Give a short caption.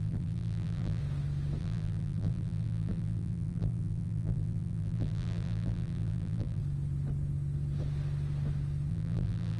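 Nissan R32 Skyline GT-R's twin-turbo straight-six running at low speed with a steady low drone heard inside the cabin.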